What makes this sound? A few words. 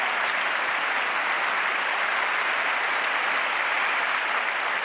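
applause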